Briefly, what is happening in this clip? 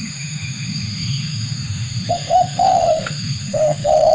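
Spotted dove cooing.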